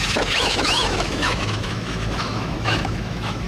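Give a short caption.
A radio-controlled monster truck driven hard: its drivetrain whines up and down in pitch as it revs, its tyres scrabble, and its chassis knocks on landings.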